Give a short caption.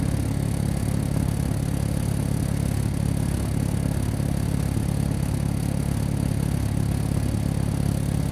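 Caterpillar C13 ACERT inline-six diesel of an MCI D4500CL coach, heard from inside the passenger cabin, running at a steady engine speed with a low, even drone.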